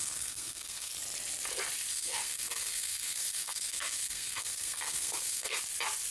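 Mackerel fillets, oats and scallions frying in butter and bacon fat in a hot pan: a steady sizzle. A metal spoon stirs the oats, scraping and clicking against the pan from about two seconds in, with a few sharper clicks later on.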